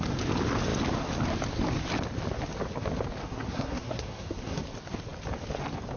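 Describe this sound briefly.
Orange nylon tent fabric rustling and flapping continuously as it is pulled and handled from inside, with wind buffeting the microphone.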